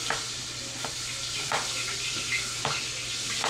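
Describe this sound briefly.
Chef's knife knocking against a chopping board as tomatoes and an onion are sliced.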